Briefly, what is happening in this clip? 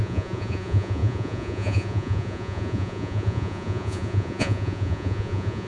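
Steady low rumble.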